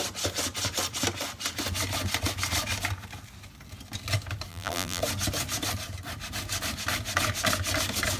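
Bell pepper being sliced on a Pampered Chef Simple Slicer mandoline, its plastic food guard pushed quickly back and forth across the blade: a rapid run of slicing strokes, with a short pause about halfway.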